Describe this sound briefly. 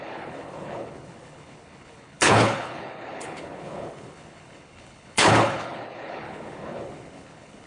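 Smith & Wesson M&P AR-15-style rifle fired in slow, single aimed shots.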